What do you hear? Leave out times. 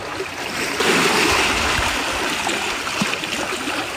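Sea water washing and trickling among shoreline rocks, with irregular gusts of wind buffeting the microphone.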